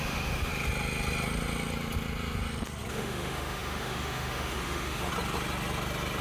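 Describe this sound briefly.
Small engine of a mini power tiller running steadily.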